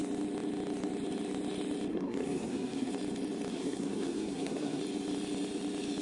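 Manual metal lathe running steadily, a hum with several steady tones, while sandpaper is pressed against the spinning metal velocity stack, adding an even hiss.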